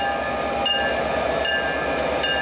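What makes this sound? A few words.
locomotive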